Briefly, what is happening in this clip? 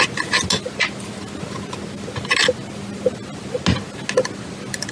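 Light handling noises from paper craft work with a plastic tray of embossing powder.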